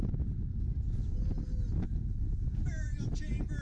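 Strong wind buffeting the microphone, a loud, continuous low rumble. A voice calls out near the end.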